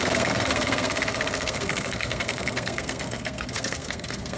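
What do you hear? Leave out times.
35 mm film projector shutting down.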